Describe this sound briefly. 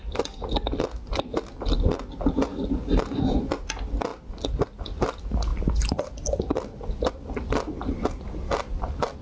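Close-miked biting and chewing of an ice cream bar on a stick: a steady run of small crunches and mouth clicks.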